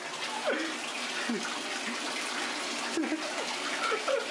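Shower running behind a closed shower curtain: a steady spray of water, with a few short faint voice-like sounds over it.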